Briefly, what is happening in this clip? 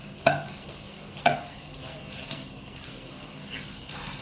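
Thin egg omelette sizzling steadily in a nonstick pan while a wooden spatula folds and rolls it, with scattered short knocks and scrapes of the spatula against the pan.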